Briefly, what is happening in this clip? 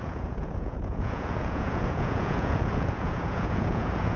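Porsche 911 Carrera S flat-six engine under throttle at track speed, mixed with heavy wind buffeting on an outside-mounted camera's microphone.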